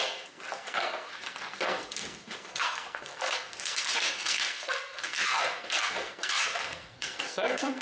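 Inflated latex 260 twisting balloon squeaking and rubbing as hands twist its segments and lock them together, a run of short high squeaks about one or two a second.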